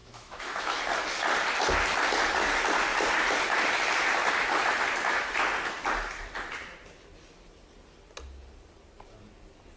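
Audience applauding, starting about half a second in and fading out after about six seconds.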